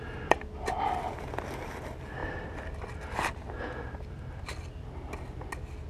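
Steel hand trowel scraping and scooping cold-patch blacktop out of its bag: uneven gravelly scrapes and sharp clicks of the trowel on the stony asphalt mix, with the loudest click under half a second in.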